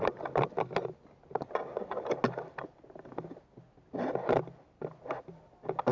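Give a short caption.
GoPro rattling and knocking in a loose base-plate mount.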